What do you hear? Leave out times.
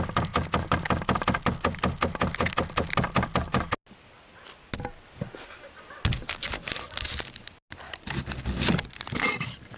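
Broad-bladed kitchen knife chopping vegetables on a wooden cutting board.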